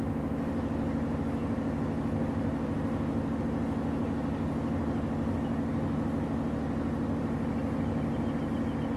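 Boat engine running steadily, a constant low drone that does not change.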